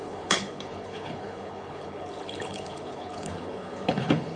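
Metal spoon stirring thick, wet roasted-corn mash in a hot stainless steel pot, a sloshing, liquid sound. A sharp clink of metal on the pot comes about half a second in, and two more knocks near the end.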